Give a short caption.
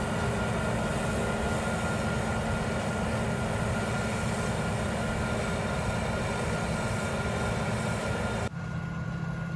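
Heavy farm machinery running steadily: a loud engine hum with a thin steady whine on top.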